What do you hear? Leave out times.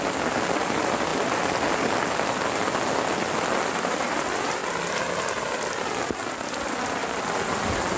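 Heavy rain pouring steadily, a dense, even hiss of rain on the ground and roofs.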